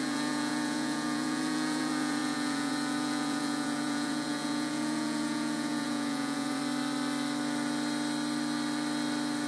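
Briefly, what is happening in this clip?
Multirotor drone's electric motors and propellers buzzing.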